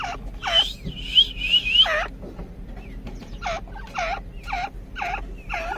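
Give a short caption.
Grey francolins calling.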